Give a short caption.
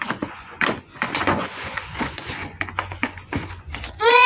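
Clear plastic packaging of a toy doctor kit crinkling, with many small clicks and taps of hard plastic as it is handled and poked open.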